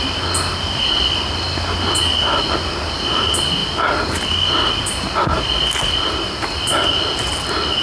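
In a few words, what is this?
cricket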